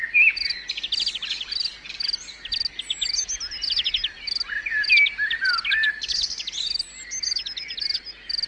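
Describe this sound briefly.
Several wild birds singing and calling: many short chirps and warbling phrases, over an evenly repeated high chirp.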